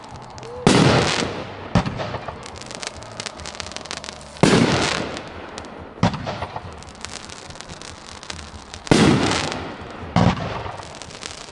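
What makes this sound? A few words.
firework cake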